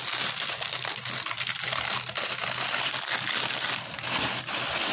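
Clear plastic packaging on kitchen utensils crinkling and rustling as it is handled, in many small crackles that ease off a little near the end.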